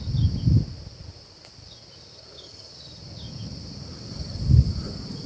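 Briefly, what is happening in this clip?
Steady high-pitched drone of insects in the forest, with a few faint short chirps.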